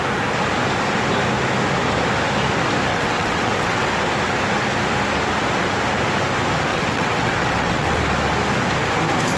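A steady, even hiss that does not change, with no distinct knocks or strokes standing out.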